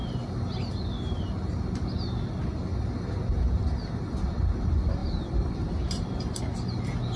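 Birds chirping: a string of short, falling whistled notes over a low rumble. A few sharp clicks near the end come from an Amazon parrot's beak working on dried fruit.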